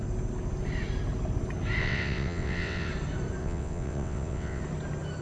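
Harsh bird calls, three short ones about a second apart in the first three seconds, over a steady low hum.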